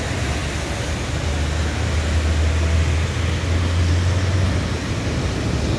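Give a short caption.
Heavy rain with strong wind: a steady hiss of downpour.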